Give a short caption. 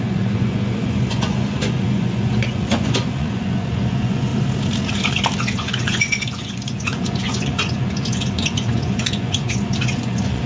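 Luchi deep-frying in hot oil in a wok, a steady sizzling hiss with scattered sharp clicks of a metal spatula against the pan, over a constant low hum.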